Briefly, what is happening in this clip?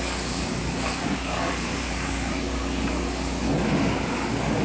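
Pressure washer running: a steady motor-and-pump hum under the hiss of the water jet hitting a truck's wheels and underside. The spray is louder and rougher in two middle stretches.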